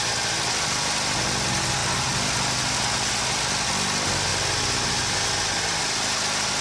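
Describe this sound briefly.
Fiat Abarth 1000 TC replica's carburetted four-cylinder engine idling.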